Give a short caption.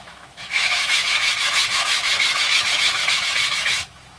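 Medium-grit sandpaper rubbed up and down a wooden axe handle in long, steady spells of scratchy hiss, four of them with short pauses between, smoothing down the wood fibres raised when the varnish was scraped off. A few faint knocks come just before the sanding starts.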